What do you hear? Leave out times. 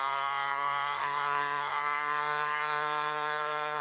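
RC boat's small gas engine running hard.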